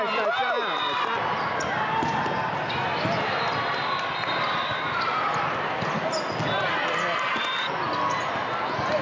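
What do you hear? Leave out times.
Busy volleyball tournament hall: many voices from players and spectators across the courts, with volleyballs being struck and bouncing on the floor, echoing in the large hall.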